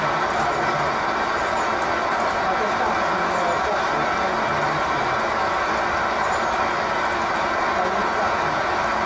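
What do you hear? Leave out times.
Servis Quartz Plus washing machine filling with water for its first rinse: a steady rush of water through the inlet valve and detergent drawer, on low mains pressure.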